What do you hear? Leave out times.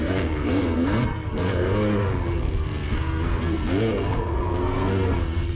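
Dirt bike engine, heard from the rider's helmet-mounted camera, revving up and falling back again and again as the throttle is opened and closed along a dirt trail.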